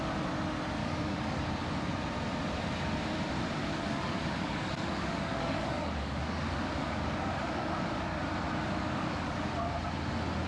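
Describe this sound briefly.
Mitsubishi L200 Triton pickup's engine revving hard under load, its pitch wavering up and down, as the truck strains to tow a bus stuck in deep mud. Its tyres spin and churn through the mud.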